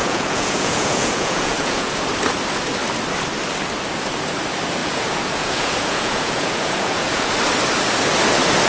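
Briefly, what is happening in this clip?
Ocean surf washing over and breaking against coastal rocks.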